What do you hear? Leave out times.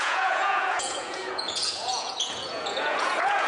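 Live basketball game sound in a gym: a ball bouncing on a hardwood court, with shouting from players and spectators. Everything echoes through the hall.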